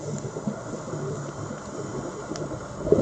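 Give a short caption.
A scuba diver breathing out underwater.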